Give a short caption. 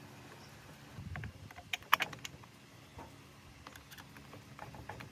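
Irregular clicks and knocks of the restored cut-off saw's parts being handled and fitted together by hand.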